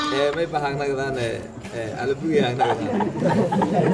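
A man laughing loudly for the first second and a half, then a small group of men laughing and talking over each other.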